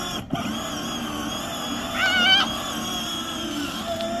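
Dog giving one short, wavering, high whine about two seconds in while tugging on a rope toy, over a steady faint hum.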